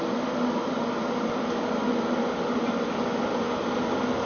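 Wire-feed welding arc burning continuously as a bead is run around a 6-inch steel pipe: a steady hiss with a steady hum underneath.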